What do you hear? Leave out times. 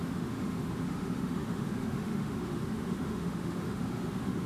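A steady, even low drone of machinery that does not change or break.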